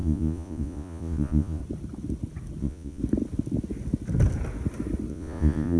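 Footsteps and handling noise from a hand-held camera while walking, heard as an irregular run of low thumps and rumbles with small clicks, a little heavier about four and a half seconds in.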